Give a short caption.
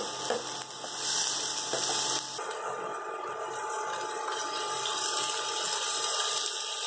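Chopped onions sizzling in hot oil in a stainless steel kadai, with a steel slotted ladle scraping and clinking against the pan as they are stirred.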